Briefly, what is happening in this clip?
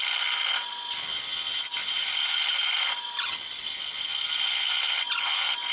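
Bowl gouge cutting across the inside of a spinning pecan bowl on a wood lathe, a hissing cut in several passes with short breaks between them. A steady high whine from the running lathe sits underneath.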